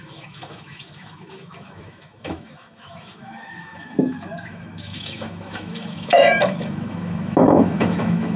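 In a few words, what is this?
grinding stone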